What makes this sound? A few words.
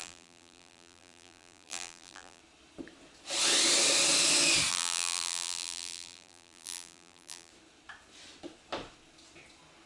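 power drill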